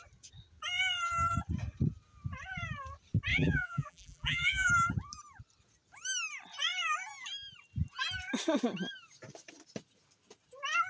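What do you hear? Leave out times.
Newborn kittens, eyes not yet open, mewing over and over in short, high cries that rise and fall in pitch, the calls of kittens seeking their mother's milk. Dull thumps from their crawling and the sheet beneath them come and go among the mews.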